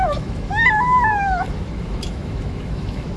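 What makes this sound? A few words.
cat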